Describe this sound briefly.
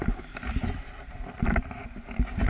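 Wind buffeting the camera microphone in flight under a tandem paraglider, as a low rumble. Over it come frequent knocks and rustles from the camera moving and rubbing against the harness and jacket.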